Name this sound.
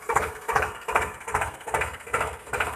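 tractor engine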